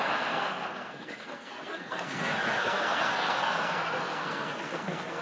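Studio audience laughing loudly, starting suddenly, easing slightly about one and a half seconds in and swelling again a moment later.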